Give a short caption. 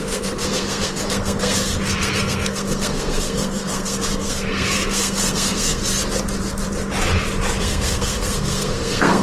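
A cloth rubbing and wiping over the glass panels and metal came of a stained glass ceiling light shade in quick repeated strokes, scrubbing off built-up kitchen grime.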